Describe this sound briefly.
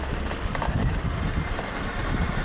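Riding noise from a 20-inch folding e-bike: a steady rumble of wind and tyres on the road.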